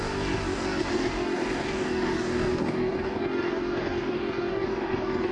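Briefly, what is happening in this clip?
Two-stroke motorcycle engine running hard, its pitch swooping up and down with throttle and gear changes several times and holding steady in between.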